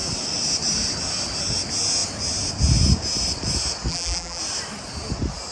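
Cicadas chirring, a steady high buzz pulsing about three times a second. A few low thuds sound over it, the loudest about two and a half seconds in.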